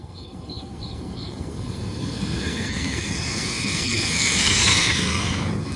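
WLtoys K989 mini RC rally car accelerating flat out along asphalt toward the camera and past it. Its motor whine rises and its tyre hiss swells to a peak about four and a half seconds in, then fades away. A quick series of six high chirps sounds near the start.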